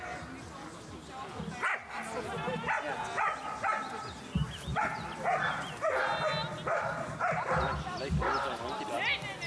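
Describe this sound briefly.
A dog barking over and over, in short irregular bursts while it runs an agility course, with a person's voice calling out in between.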